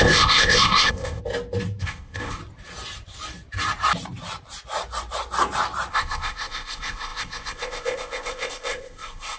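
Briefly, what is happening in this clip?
Hand wire brush scrubbing surface rust mixed with dirt off the sheet-metal wheel arch of a VW LT 28 van, in quick back-and-forth strokes.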